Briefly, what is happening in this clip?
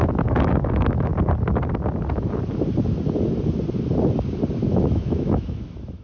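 Gusty storm wind buffeting the microphone hard, with breaking surf underneath.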